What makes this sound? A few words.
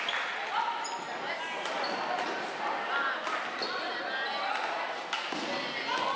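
badminton racket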